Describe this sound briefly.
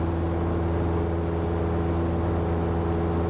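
Single-engine light aircraft's engine and propeller droning steadily in cruise, heard from inside the cockpit.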